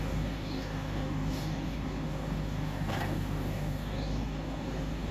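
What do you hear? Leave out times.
JCB backhoe loader's diesel engine running steadily while the backhoe digs in soil, with scattered knocks from the bucket and stones.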